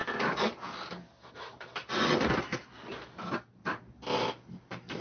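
Handling noise: irregular rustling and rubbing in several short bursts.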